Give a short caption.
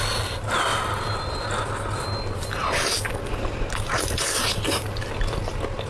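Close-up eating sounds of spicy braised sheep's head: wet chewing and smacking with irregular sharp clicks and crunches, along with the squelch of meat being pulled apart by gloved hands.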